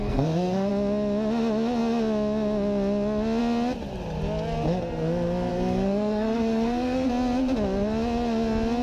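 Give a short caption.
Yamaha YXZ1000R UTV's three-cylinder engine heard from the cockpit at race pace, its speed dropping sharply and climbing again many times.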